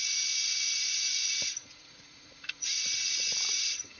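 Handheld hairdryer blowing, a steady high hiss with a faint whine in it. It cuts off abruptly partway through, comes back on about a second later, and cuts off again just before the end.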